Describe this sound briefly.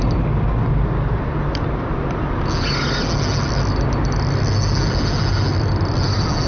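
Steady low rumble under a high insect trill, typical of crickets.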